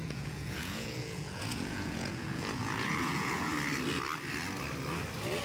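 Motocross dirt bike engines revving, their pitch rising and falling as the bikes race over the jumps of the dirt track.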